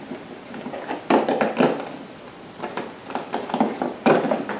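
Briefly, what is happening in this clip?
Irregular short scraping strokes of a hand tool cleaning the burrs off a freshly drilled hole in a generator's plastic casing, coming in bursts.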